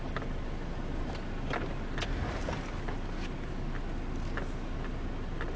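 A car heard from inside its cabin while moving slowly past an oncoming car: a low steady engine and road hum, with scattered light ticks.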